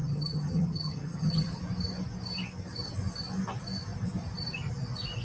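A cricket chirping steadily and faintly, about two short high chirps a second, over a low hum, picked up through an open microphone on a video call.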